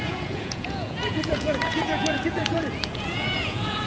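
On-field sound of a soccer match: players' short shouts and calls across the pitch, with scattered sharp knocks, over a steady outdoor background.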